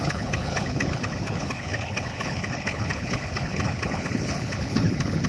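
Groundnut thresher running steadily at the field, a continuous engine-like mechanical drone with fine, regular ticking.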